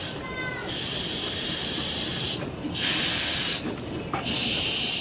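A 15-inch-gauge steam locomotive moving slowly at walking pace, hissing steam in three bursts about a second and a half apart over a low rumble. A brief faint squeal comes just after the start.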